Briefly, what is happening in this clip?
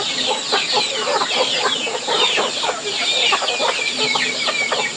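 A flock of chickens, hens and roosters with young chicks, clucking continuously as they feed.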